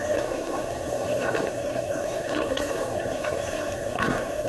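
A few light clicks and taps of trading cards being handled on a tabletop, the sharpest near the end, over a steady low hum.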